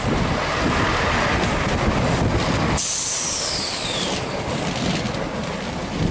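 Great Western Railway diesel multiple unit running through at speed: a loud rumble and rush of wheels on rail that drops away suddenly about two and a half seconds in as the last coach passes, leaving a hiss with a high whine falling in pitch.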